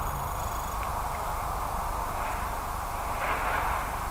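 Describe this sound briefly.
Steady outdoor background noise.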